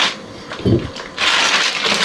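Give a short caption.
Plastic crinkling and rustling in irregular bursts as raw chicken drumsticks are handled and pushed into glass canning jars.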